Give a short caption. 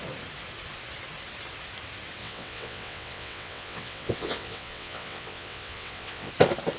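Steady rain falling.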